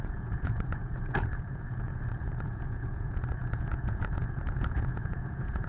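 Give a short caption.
Wind buffeting the microphone of a camera riding on a moving bicycle: a steady low rumble with a fainter hiss, broken by scattered sharp ticks.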